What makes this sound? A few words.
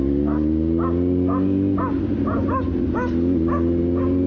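dog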